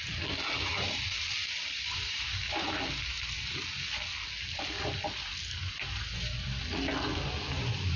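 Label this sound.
stirring pan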